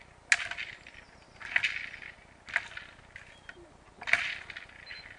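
A brown bear's paw batting a hanging plastic ball, giving sharp slapping hits about once a second, four in all.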